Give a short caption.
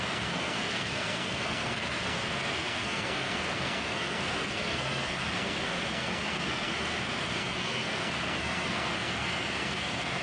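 Waterfall pouring over a rock overhang into a pool.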